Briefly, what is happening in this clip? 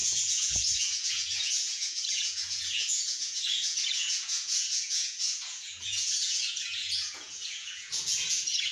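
Budgerigars calling: a continuous harsh, rapid chirping and chattering that drops away briefly a few times.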